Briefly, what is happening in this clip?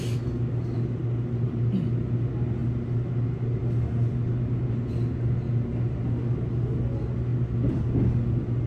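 Inside a Seoul Subway Line 4 electric train car: a steady low hum from the car's equipment while it stands at the platform.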